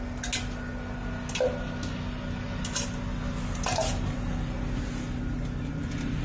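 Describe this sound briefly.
Thick curd dripping and plopping as it is scooped and scraped by hand from an aluminium pot into a clay pot, with small knocks of metal against clay.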